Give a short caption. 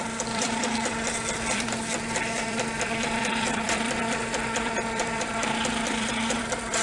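Smartmatic vote counting machine's built-in thermal printer running steadily as it feeds out a long election return printout, a steady hum with fine, fast ticking.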